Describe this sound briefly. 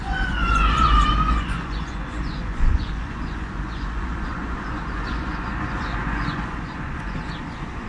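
Birds calling outdoors.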